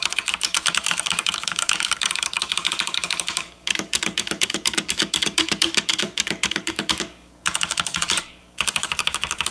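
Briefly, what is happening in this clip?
Typing on a Redragon K596 Vishnu tenkeyless mechanical keyboard with Redragon red linear switches.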